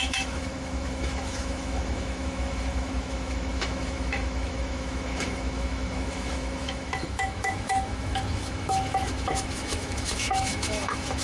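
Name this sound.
cooking utensils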